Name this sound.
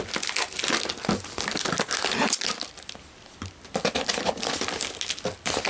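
plastic wrap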